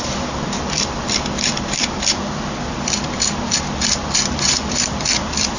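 A hand-held pad or tool rubbing the bottom of an unfired clay cup in short scratchy strokes, about three a second, in two runs with a brief pause about halfway.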